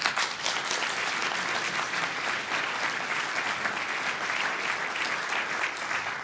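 Audience applauding, a steady dense clapping that starts up at once and eases off near the end.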